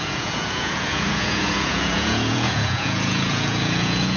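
Motor vehicle engine running close by, rising in pitch as it speeds up about two seconds in and staying louder after, over street traffic.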